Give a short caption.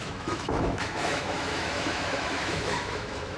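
A cardboard box being opened by hand: sharp knocks and scraping of the cardboard flaps.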